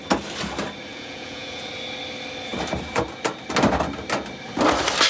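A metal biscuit tin being handled and its lid worked off: a series of scrapes and knocks, the loudest about four to five seconds in, over a faint steady hum.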